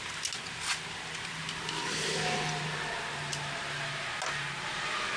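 A few sharp clicks and knocks of hand tools being handled and set down, the loudest about two-thirds of the way through, over a faint low hum that swells and fades in the middle.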